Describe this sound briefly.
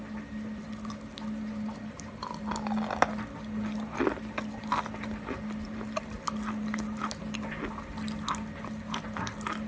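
Chalk and clay paste crunching and crackling, a steady stream of irregular small cracks and soft squishes, over a steady low hum.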